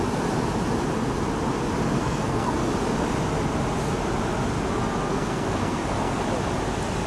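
Steady, loud rushing noise of the cruise ship AIDAcara passing close by: water churning along its hull over a deep rumble.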